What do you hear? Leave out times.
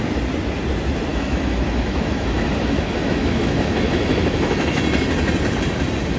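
Freight train cars (tank cars, covered hoppers, a boxcar) rolling steadily past: a continuous rumble of steel wheels on the rails, loudest in the low range, gently swelling and easing as the cars go by.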